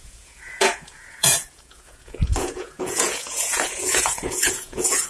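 A steel spatula stirring a thick Mysore pak batter of gram flour, sugar and hot oil in a pan: two sharp knocks against the pan about half a second in, then continuous scraping and crackling as the foaming mixture is worked.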